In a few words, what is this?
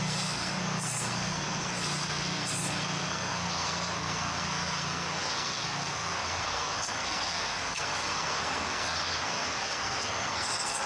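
tennis ball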